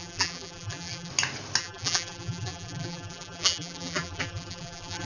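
A spoon tapping against a metal kadai in scattered sharp knocks as dollops of desi ghee go into carrot halwa, over a faint sizzle from the cooking pan.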